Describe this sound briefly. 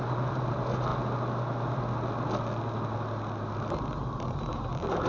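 2006 Honda Civic Si's four-cylinder engine running, with tyre noise from the wet road, heard from inside the cabin.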